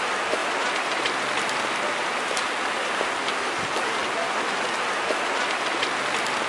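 Large building fire burning: a steady rushing hiss with scattered sharp crackles.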